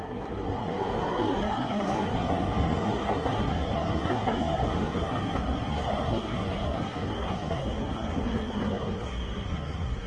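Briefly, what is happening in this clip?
Rotterdam metro train running on the rails: a steady rumble of wheels and running gear.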